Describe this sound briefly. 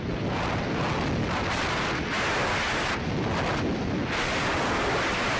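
Wind buffeting a helmet camera's microphone during a downhill ski run, with skis hissing and scraping over hard, tracked snow. The noise is loud and dense and thins briefly now and then.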